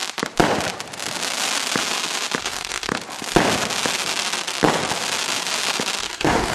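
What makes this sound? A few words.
fireworks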